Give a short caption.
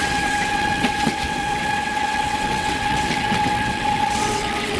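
Train running along, heard from an open coach window: wheels clattering over the rail joints under a steady rush of wind and rolling noise.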